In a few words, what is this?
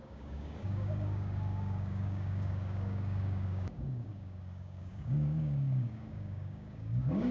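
car engine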